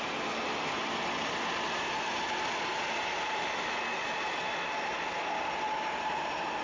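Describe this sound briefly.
Norfolk Southern freight train rolling past, a steady loud rumble of wheels on rail with a faint steady high whine over it.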